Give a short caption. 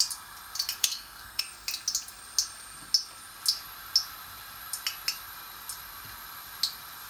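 Samosas deep-frying in hot oil in a wok.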